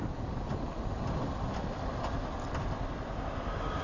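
Yamaha R15 V4's 155 cc single-cylinder engine running as the motorcycle is ridden and eased down in speed, a steady low drone mixed with road noise.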